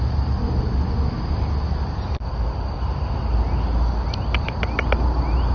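Outdoor ambience of crickets or other insects keeping up a steady high drone over a low rumble. A little past four seconds in comes a quick run of about six sharp chirping notes, followed by a few short rising chirps.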